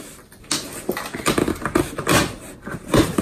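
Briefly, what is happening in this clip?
Packing tape on a cardboard box being slit with a small keychain knife and pulled at: irregular sharp clicks, scrapes and crackles of tape and cardboard.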